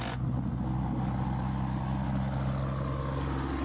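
An engine idling steadily at constant speed, with a brief clatter right at the start.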